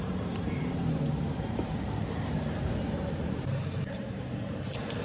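Steady low rumble of background street noise, with a few faint clicks.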